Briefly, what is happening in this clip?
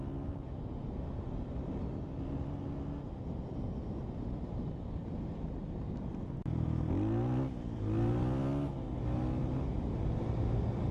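Four-stroke single-cylinder dirt bike engine running under way.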